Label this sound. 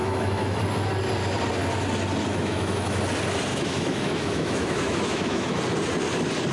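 freight train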